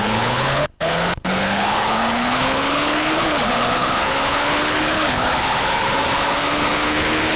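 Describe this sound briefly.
Sport motorcycle engine accelerating hard through the gears.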